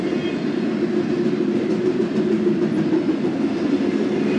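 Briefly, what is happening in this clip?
Freight train cars rolling past at close range: a steady, loud rumble of steel wheels on the rails.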